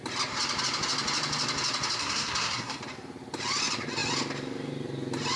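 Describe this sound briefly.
Honda Supra motorcycle's electric starter cranking in three long tries, the engine not catching: the battery is weak.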